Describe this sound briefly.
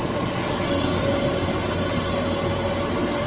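Excavator engine running steadily, heard from inside the operator's cab, with a steady whine over the drone. A few sharp knocks and rattles come through.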